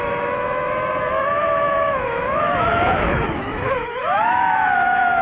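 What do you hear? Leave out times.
DJI FPV drone's motors and propellers whining in flight.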